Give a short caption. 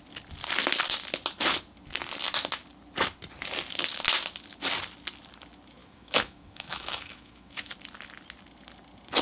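Hands squishing and pulling apart a thick, crunchy floam slime packed with small and large foam beads: irregular bursts of crunching and crackling, with sharp bubble pops in between.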